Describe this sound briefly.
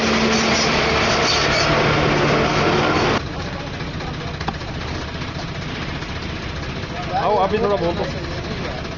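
Diesel engines of asphalt road-paving machines, a paver and a road roller, running steadily at close range with a constant low engine hum.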